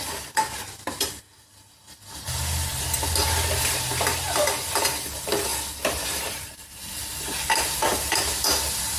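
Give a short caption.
A spatula stirring and scraping a thickening mixture of curdled milk and sugar in a pan on the stove, over a steady sizzle as it reduces; the stirring keeps it from sticking to the bottom.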